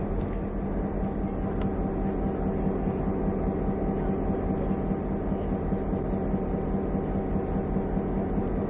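Diesel locomotive idling at standstill, a steady unchanging drone with a low hum.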